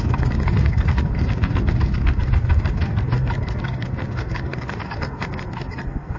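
Rapid, irregular crackling and snapping of dry leaves and twigs as someone pushes on foot through undergrowth, over a steady low rumble.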